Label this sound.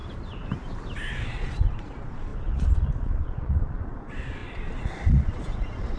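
bird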